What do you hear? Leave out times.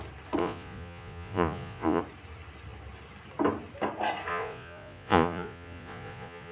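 Methi paratha frying in ghee on a tawa, with a steady sizzle. A metal spoon taps and scrapes many times against the bread and pan as it spreads the ghee.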